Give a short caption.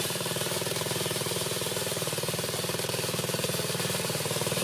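Small Harbor Freight Predator gas engine running steadily as it drives the steel walking machine's legs.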